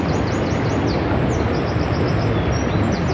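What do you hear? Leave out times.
A small mountain stream rushing over rocks, a steady even noise.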